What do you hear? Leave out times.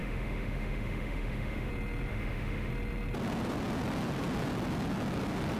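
MD-530F light helicopter heard from inside the cabin, its turbine engine giving a steady whine with several held tones.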